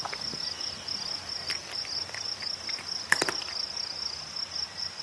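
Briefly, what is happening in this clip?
Insects chirring in the grass: one high, steady, rapidly pulsing trill with no pauses.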